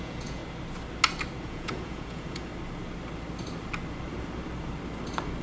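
A hard plastic toy Airbus A380 model being handled and turned in the hands: a few scattered light clicks and taps over a faint room hiss, the sharpest about half a second in.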